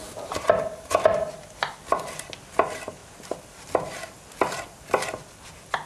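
Chef's knife cutting red bell pepper on a wooden cutting board: sharp, irregular knocks of the blade on the board, about two a second.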